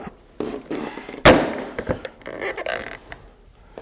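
A sharp thunk about one and a half seconds in as a vinyl purlin holder is knocked down onto the ends of vinyl pergola purlins. Lighter knocks and rattles of the vinyl pieces come before and after it.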